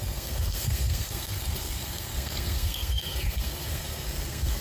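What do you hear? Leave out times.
Breaded egg lollipops deep-frying in hot oil in an aluminium karahi: a steady bubbling sizzle, with a few light clicks, over a low rumble.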